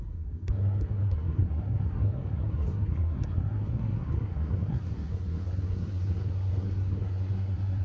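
Steady low rumble of a car driving along a road, heard from inside the cabin, with road and engine noise. It gets louder about half a second in.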